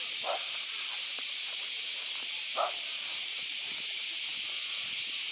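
Steady, unbroken high-pitched buzzing of insects filling the air, with two brief short sounds, about half a second and two and a half seconds in.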